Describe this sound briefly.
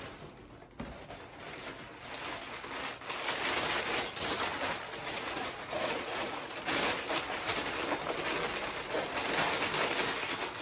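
Hand-wrapping ornaments.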